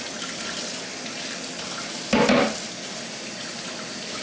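Water running steadily from a kitchen faucet into a stainless steel sink and splashing over a paint roller frame being rinsed by hand, with one sharp knock a little over two seconds in.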